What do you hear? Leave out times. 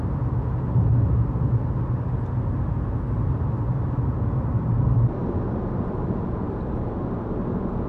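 Steady road and tyre rumble inside a Honda Civic's cabin at highway speed, about 60 mph.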